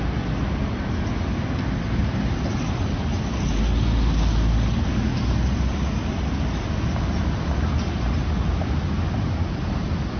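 City street traffic noise: steady rumble of passing cars, with a louder low rumble for about two seconds near the middle.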